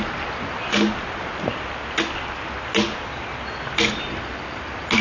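Axe chopping into a fallen tree trunk: sharp wooden strikes, about eight of them, one roughly every second, one of them weaker.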